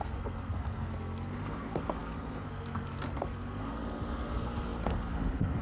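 Car tyres rolling slowly over loose gravel and rocks, with scattered sharp pops and clicks of stones under the tread, over the low steady hum of the car's engine.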